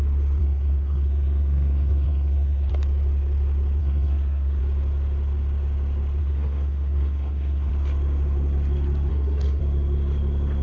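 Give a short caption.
Cummins diesel engine of a 2006 Cyclone fire pumper idling steadily, a deep, even rumble.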